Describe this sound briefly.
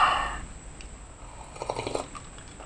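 Drinking from a plastic cup: swallowing and breathy exhales close to the microphone.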